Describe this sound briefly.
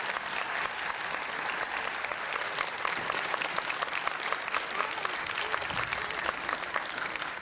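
Large audience applauding a piano performance.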